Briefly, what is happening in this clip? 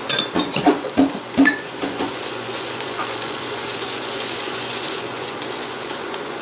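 Sliced onion and garlic sizzling steadily in oil in a frying pan.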